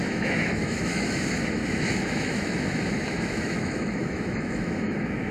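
Steady rushing noise of a fire hose stream spraying water onto a burning vehicle, with the fire engine's pump running underneath.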